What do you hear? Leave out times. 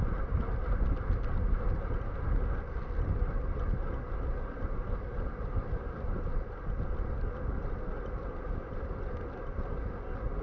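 Steady rush of wind and tyre noise picked up by a bike-mounted camera riding on pavement.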